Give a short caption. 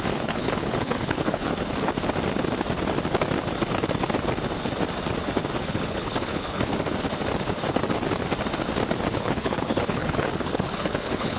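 Boeing Stearman PT-17 biplane in steady flight, heard from the open cockpit: the radial engine and propeller running evenly under a heavy rush of wind.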